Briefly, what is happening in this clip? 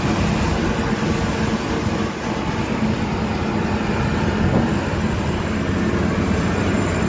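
Heavy diesel machinery running steadily.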